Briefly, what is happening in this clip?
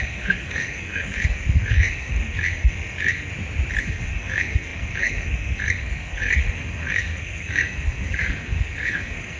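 Keel-billed toucan singing.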